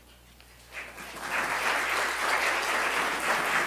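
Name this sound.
audience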